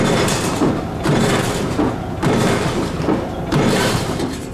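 Power press punching round frying-pan blanks out of black steel sheet: four heavy strokes about one every 1.2 seconds, each a sharp bang that dies away, with lighter knocks of the sheet in between.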